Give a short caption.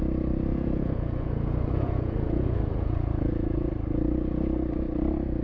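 Dirt bike engine running continuously while riding single track, its pitch rising and falling with the throttle.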